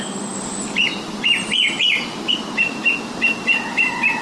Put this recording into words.
Parque da Lavandeira in Vila Nova de Gaia, recording birds with a Sony M10.